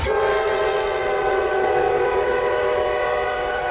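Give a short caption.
CSX freight train's diesel locomotive air horn sounding several blasts, the last one long.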